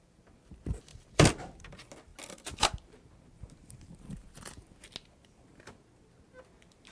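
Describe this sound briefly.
Blue packing tape being peeled off a copier's plastic panels in a series of short rips, mixed with clicks and knocks of the plastic covers being handled.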